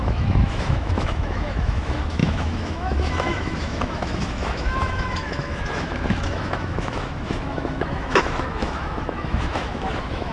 [IIIV+tdr] - Osnovna škola Jelena Ćetković
Belgrade, Serbia, 17 November